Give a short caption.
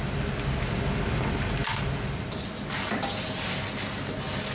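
Knife cutting through raw swimming-crab shells, with scattered sharp clicks and cracks as pieces are cut and dropped into a plastic tray, over a steady kitchen hum.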